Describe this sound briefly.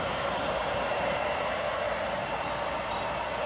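Handheld hair dryer running steadily: an even rush of blown air with a faint, steady high tone.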